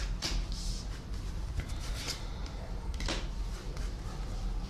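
Tarot cards being drawn and laid down on a cloth-covered table: soft sliding with a few sharp clicks of card on card, the clearest about half a second in and just past three seconds.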